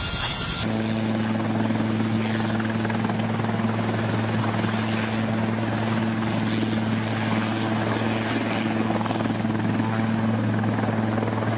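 Air ambulance helicopter hovering low and setting down, its rotor and turbine running steadily with a constant hum under a rushing noise. About half a second in, this sound replaces an abrupt, brighter hissing noise.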